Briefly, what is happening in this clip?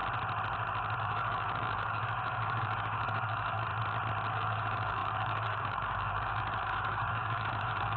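Small scooter engine idling steadily.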